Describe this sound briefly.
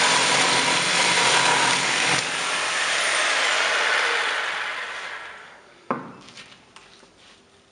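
Corded Hilti reciprocating saw driving a pink carbide-tipped masonry blade through a hard Poroton clay block.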